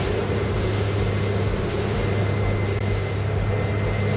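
Boat engines running steadily at speed, a low drone under the rush of wind and churning water from the wake.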